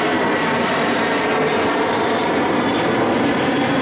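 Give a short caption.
Loud, steady jet-engine noise of a Boeing 737 airliner climbing overhead.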